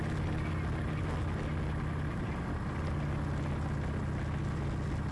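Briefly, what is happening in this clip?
Harley-Davidson Low Rider S V-twin engine running on the road.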